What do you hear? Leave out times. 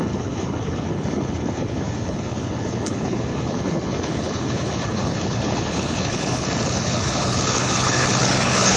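Steady rush of wind and road noise from a motorcycle moving along a highway, with its engine running underneath.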